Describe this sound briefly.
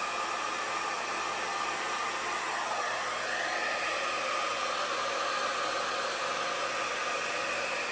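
Hand-held hair dryer running steadily on high, blowing air across wet poured acrylic paint on a canvas, its tone shifting slightly now and then.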